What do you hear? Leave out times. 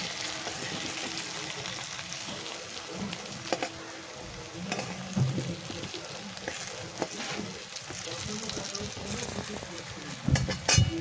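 Potato chunks sizzling as they fry in oil in an aluminium kadai, stirred and scraped with a metal spatula.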